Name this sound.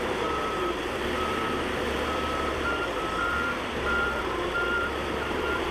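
bulldozer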